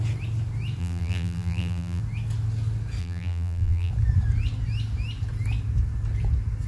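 A songbird chirping over and over, short hooked notes about two a second, over a steady low hum.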